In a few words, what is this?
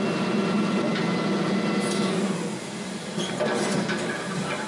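garbage truck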